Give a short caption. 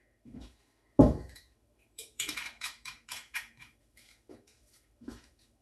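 Kitchen handling noises.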